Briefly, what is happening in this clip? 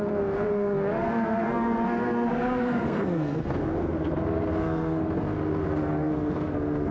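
A Thai long-tail drag boat's 500-horsepower 13B rotary petrol engine running hard at speed, heard from the bow.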